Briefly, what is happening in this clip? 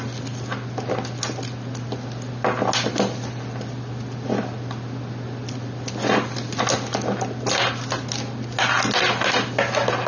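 Plastic Molex and SATA connectors on a computer power supply's cable bundle clicking and clattering against each other and the wooden table as the cables are handled and sorted, in irregular bursts. A steady low hum runs underneath.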